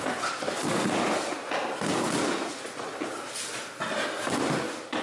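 Boxing gloves landing in sparring: a run of about ten sharp, irregularly spaced smacks of gloves against gloves and body.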